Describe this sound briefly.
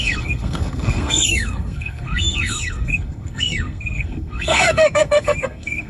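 Ducks calling on the water: repeated short whistled calls that rise and fall in pitch.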